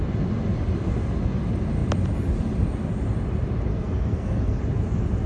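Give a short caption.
Train rumbling steadily.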